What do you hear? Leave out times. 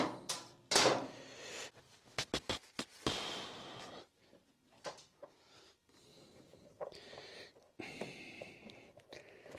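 Hands and tools working on a Vespa scooter's engine covers: a string of sharp knocks and clicks, with quieter scraping and rattling between them.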